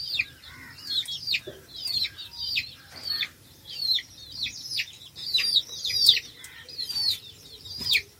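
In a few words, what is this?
bird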